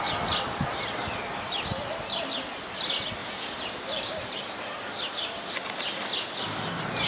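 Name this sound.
birds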